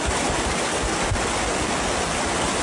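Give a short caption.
Steady rushing hiss of an advancing lava flow front on snow, with a few dull thumps.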